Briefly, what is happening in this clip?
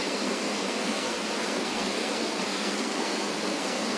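Small waterfall cascading over rocks into a river pool: a steady, even rush of water.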